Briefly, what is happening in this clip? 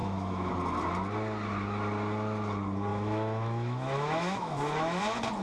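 Nissan S13 drift car's engine heard from inside the cabin, its revs rising and falling over and over as it is driven hard through the course, with tires squealing and skidding.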